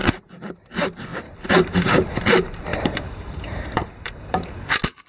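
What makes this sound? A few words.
hand saw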